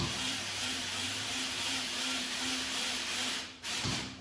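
Hammer drill running steadily as it bores into a brick wall for a wall plug, then stopping about three and a half seconds in, followed by a couple of short knocks. The drill is a bit too powerful for the job and cuts the hole too deep.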